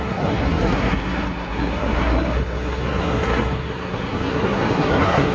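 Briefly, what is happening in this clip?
Busy city street traffic noise, steady and heavy in the low end.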